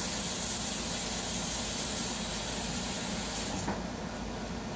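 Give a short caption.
Kitchen sink tap running.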